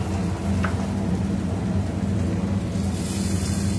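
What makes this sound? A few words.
sizzling food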